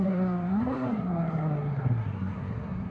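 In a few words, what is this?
car exhaust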